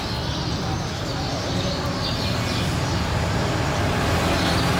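Steady low background rumble that grows a little louder near the end, with a few faint, short high chirps.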